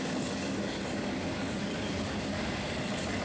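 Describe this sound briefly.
Double-stack intermodal well cars of a Norfolk Southern freight train rolling past: a steady, loud rumble and rattle of steel wheels on the rails with a steady low hum underneath and a few faint clicks.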